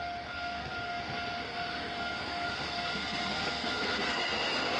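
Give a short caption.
Japanese railway crossing warning bells ringing in a steady, quick pulse.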